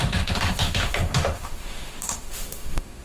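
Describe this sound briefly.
Typing on a computer keyboard to enter sign-in details.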